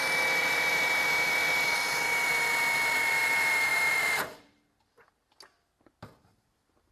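CAT cordless drill in its high-speed second gear running flat out against a torque dynamometer's load: a steady motor whine with a high tone. It cuts off suddenly about four seconds in, followed by a few faint clicks.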